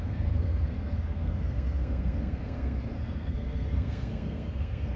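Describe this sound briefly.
Steady low background rumble.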